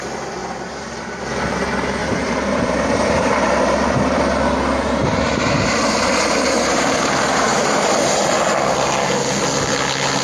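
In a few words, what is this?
helicopter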